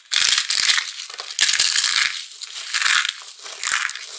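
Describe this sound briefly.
Dry carved soap being crushed and crumbled in the hands, thin soap cones and shavings breaking up with crisp crackling and crunching.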